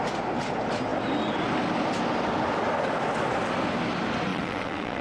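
British Rail Class 47 diesel locomotive and its coaches passing close by: its Sulzer twelve-cylinder engine running, with a few sharp clicks of wheels over rail joints in the first couple of seconds.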